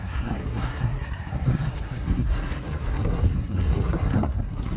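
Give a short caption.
Mountain bike riding fast down a dry, rocky trail: wind rushing over the action camera's microphone, with steady tyre rumble and scattered knocks and rattles from the bike over stones and small jumps.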